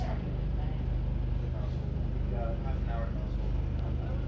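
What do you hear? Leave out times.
Dennis Dart SLF single-deck bus heard from inside the saloon.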